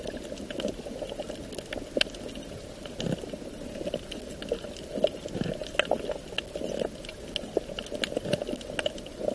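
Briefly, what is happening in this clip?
Water bubbling and trickling steadily, with many small clicks and ticks scattered through it; a few sharper clicks stand out.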